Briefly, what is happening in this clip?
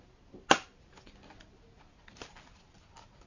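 Fingers working at the cardboard box of an eyeshadow palette to get it open: a run of small, light clicks and scratches.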